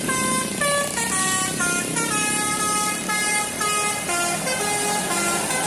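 Tour bus 'telolet' horn, a multi-tone air horn playing a quick tune of changing notes, over the bus engine's steady hum.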